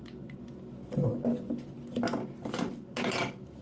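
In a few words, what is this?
hair clipper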